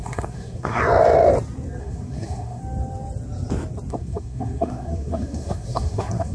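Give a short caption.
Chickens clucking.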